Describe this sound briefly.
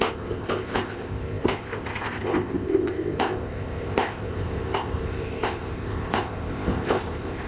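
Heavy earthmoving machinery at work: diesel engines running with a steady rumble and frequent sharp metallic clanks and knocks.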